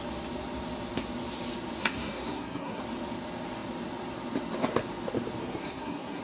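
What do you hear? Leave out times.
TIG welding arc on stainless steel hissing steadily over a steady hum.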